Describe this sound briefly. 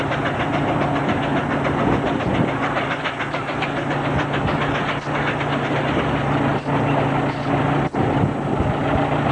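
1914 Rumely steam tractor working hard under the load of an eight-bottom plow, its exhaust chuffing in an even rhythm.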